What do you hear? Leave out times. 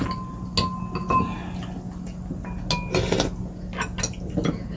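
Chopsticks and spoons tapping and clinking on ceramic bowls, a few of the clinks ringing briefly, with chewing and eating noises between.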